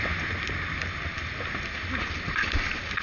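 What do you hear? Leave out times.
Water rushing and splashing under a sailing windsurf board, with wind, heard through a GoPro camera's waterproof housing on the boom.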